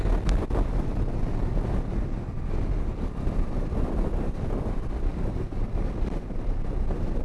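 Wind buffeting the microphone of a moving motorcycle, with the single-cylinder engine of a Bajaj Dominar 250 running underneath. A few light knocks in the first second.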